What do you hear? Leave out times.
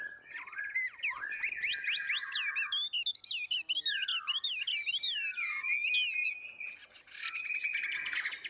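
Many caged songbirds in an aviary calling and singing at once: a dense, continuous chorus of overlapping chirps, trills and whistles.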